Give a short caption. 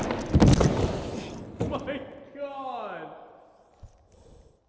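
Skateboard wheels rolling on a wooden mini ramp, with sharp clacks and thuds of the board popping and landing, over several separate runs that break off abruptly.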